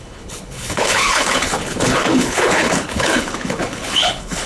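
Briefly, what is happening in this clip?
Monitor packaging being handled in a cardboard box.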